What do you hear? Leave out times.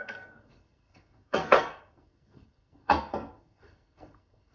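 Wet acorn-flour and water batter being stirred with a spoon in a glass mixing bowl: scraping and small clicks against the glass.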